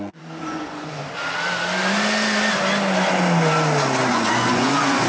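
Fiat Uno rally car driven hard past at close range: its engine revving high, the note climbing and then slowly falling as it goes by, with loud tyre and road noise. A sharp cut just under half a second in ends a fainter engine sound.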